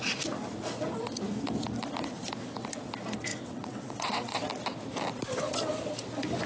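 Spatula scraping and slapping wet alginate impression paste from a rubber mixing bowl into a mandibular impression tray. It makes quiet, irregular wet clicks and scrapes, with a sharper knock about five and a half seconds in.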